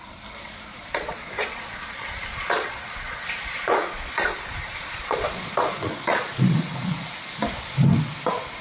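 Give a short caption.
Irregular crisp clicks and crackles as a macaque breaks apart and chews cooked insects.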